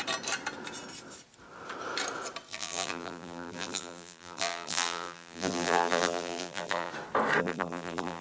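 Sheet-metal repair patch being bent and worked by hand with pliers: irregular metallic clinks and scrapes as the thin metal is gripped and folded, growing into denser scraping and crinkling from about five seconds in.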